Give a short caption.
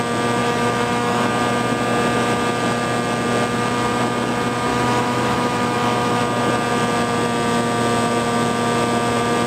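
Motor and propeller of an FPV flying-wing model aeroplane running steadily, heard from the camera on board.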